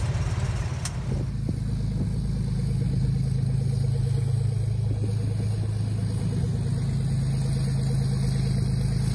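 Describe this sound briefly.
Single-engine propeller plane's piston engine running with a steady low drone, heard from inside the cabin as it moves on the runway.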